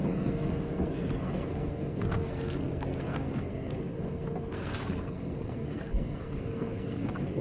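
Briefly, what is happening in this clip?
Electric trolling motor humming steadily, holding the boat in position, with a few light ticks and knocks against the boat.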